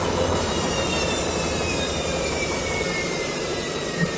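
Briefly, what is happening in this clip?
Hoover Dynamic 1400 front-loading washing machine spinning down: the motor and drum whine falls slowly in pitch and the running sound eases.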